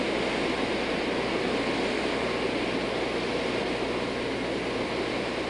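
Steady, even background hiss with a faint low hum underneath and no distinct sounds standing out.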